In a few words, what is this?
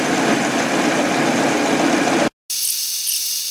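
lathe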